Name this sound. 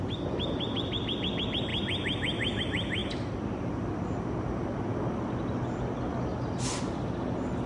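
bird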